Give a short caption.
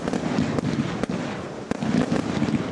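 Finale of a consumer New Year's fireworks display.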